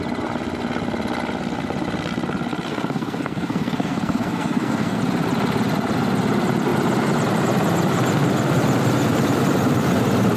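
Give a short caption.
Mil Mi-17-type military transport helicopter, its main rotor and turbine engines running as it passes low overhead and comes in to land.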